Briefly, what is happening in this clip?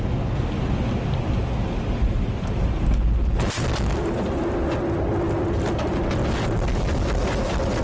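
Heavy rain on a car's windshield and roof, heard from inside the cabin.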